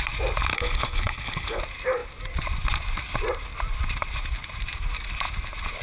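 Sharp knocks and rubbing on a camera strapped to a dog's back as the dog moves about, with a few short dog barks in between.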